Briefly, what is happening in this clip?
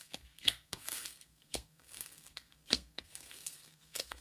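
Clear slime mixed with makeup and glitter being kneaded, folded and stretched by hand, giving off a quick, irregular run of sticky pops and crackles.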